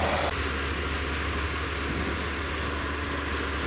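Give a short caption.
Diesel engine of a loaded Scania P440 6x6 dump truck running under load as the truck crawls through mud.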